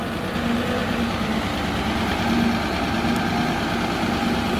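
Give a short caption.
Caterpillar 320C excavator's diesel engine running steadily with a constant hum as it digs and loads soil into a dump truck, with a few short sharp knocks along the way.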